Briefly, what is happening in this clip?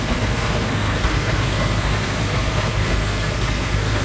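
Rice combine harvester at work: its engine and harvesting machinery make a loud, steady drone with a constant low hum, while the reel sweeps rice into the cutter bar.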